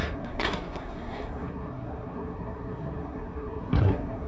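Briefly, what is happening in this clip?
Durians being handled on a tabletop.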